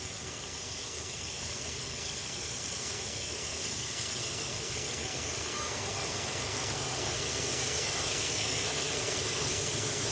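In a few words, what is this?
freight train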